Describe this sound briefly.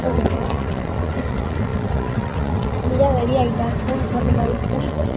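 Steady low rumble of a moving bus heard from inside the passenger cabin, with people's voices talking over it.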